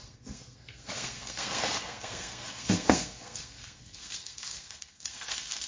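Small plastic parts bag crinkling and rustling as it is handled and opened, with one brief louder noise about three seconds in.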